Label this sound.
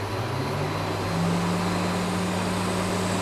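hot air gun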